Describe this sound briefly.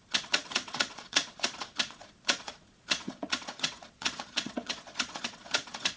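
Typewriter keys clacking.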